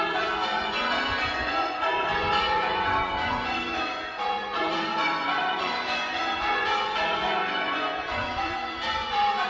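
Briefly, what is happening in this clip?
Church tower bells of the Priory Church of St George ringing, many bells struck one after another in quick succession with their tones overlapping and ringing on.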